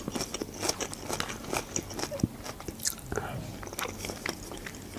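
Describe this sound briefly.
Close-miked chewing and mouth sounds of a person eating soft chicken-and-mushroom julienne: many small, irregular wet smacks and clicks.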